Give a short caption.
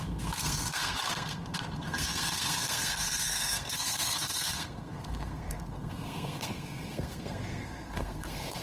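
Small electric RC crawler truck driving in short bursts, its motor and gears whining and grinding with each throttle pull as it crawls over tree roots, with quieter pauses between.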